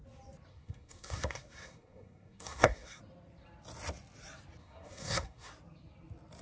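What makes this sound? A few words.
knife chopping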